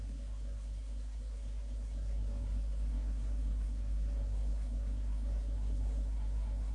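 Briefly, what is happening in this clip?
Steady electrical mains hum, one unchanging low drone with its overtones; no sound of the hand mixing the dough stands out above it.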